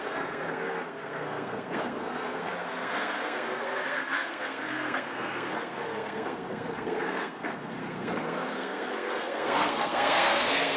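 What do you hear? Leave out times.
Toyota Camry NASCAR stock car's V8 engine at race revs as it laps the circuit, its note rising and falling as the driver accelerates and lifts.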